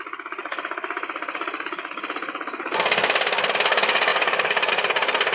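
Pneumatic hammer chiselling at a statue, a rapid rattling hammering that grows louder about three seconds in.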